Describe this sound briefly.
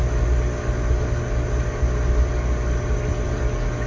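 Steady hum and low rumble of running aquarium equipment such as pumps and filtration, with a couple of light clicks.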